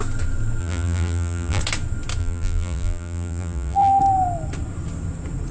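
Handling rumble and a couple of sharp knocks as someone climbs over rough concrete. About three and a half seconds in, a single short whistled hoot that falls in pitch: an owl calling.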